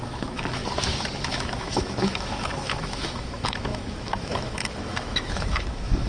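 Footsteps of hard-soled shoes clicking irregularly on cobblestones, with two sharper clicks about three and a half seconds in.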